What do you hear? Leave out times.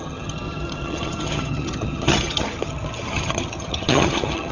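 BMX bikes riding on rough concrete, with about seven sharp clacks and thuds spread through, from wheels and frames hitting the ground on tricks and landings.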